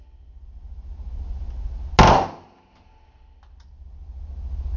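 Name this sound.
gunshot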